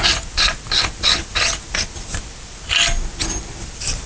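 Metal plumbing coupling being screwed by hand onto the threaded end of a metal pipe, the threads ratcheting in light, even clicks about three a second, then one louder click about three seconds in.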